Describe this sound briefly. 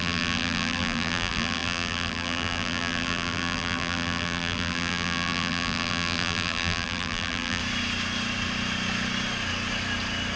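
ATV engine running steadily as the machine rides a rough trail.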